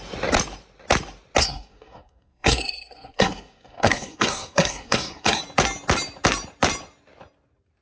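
FN FNX-45 Tactical .45 ACP pistol firing a full magazine of 230-grain FMJ, about fifteen shots. The first few come at an uneven pace, then the shots follow at about three a second. The pistol cycles every round without a jam.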